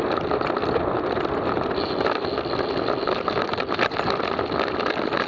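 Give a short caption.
Mountain bike ridden fast along a rough dirt road, heard through an action camera's microphone: steady wind rush and tyre noise, with frequent small rattles and knocks from bumps in the road.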